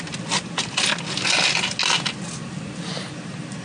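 Loose coins clinking and jingling as change is gathered up by hand: a quick cluster of sharp clinks over the first couple of seconds, the loudest about a second in.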